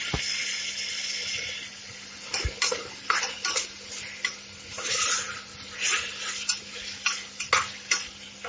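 Ginger-garlic paste, tomatoes and onions sizzling in hot oil in a pressure cooker. From about two and a half seconds in, a spoon stirs the masala and scrapes against the pot in a run of sharp clicks.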